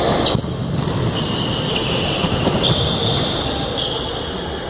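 Futsal ball being kicked on an indoor court, with a sharp kick or ball impact about half a second in. Players' shoes squeak briefly and high on the court floor several times, all in a large hall.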